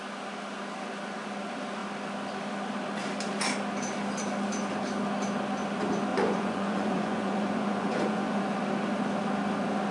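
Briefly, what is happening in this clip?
Steady mechanical hum of running shop equipment, growing slowly louder. A few light clicks and taps sound over it as a metal level is set and shifted against the steel bedside.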